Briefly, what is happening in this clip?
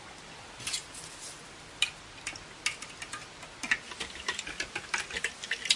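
Plastic spoon stirring a drink in a drinking glass, clinking against the glass in a quick, irregular run of light ticks.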